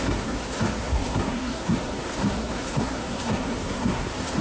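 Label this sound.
exercise machine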